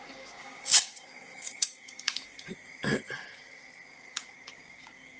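Handling noise of a cordless drill being picked up and worked at by hand: a sharp click about a second in, a scattering of small clicks, and a louder knock about three seconds in, over a faint steady high tone.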